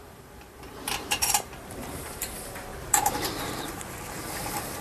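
A few light metallic clinks of a hand tool and bolt against the Kawasaki ZX130's aluminium crankcase while a crankcase bolt is fitted: a quick cluster about a second in and one more near three seconds.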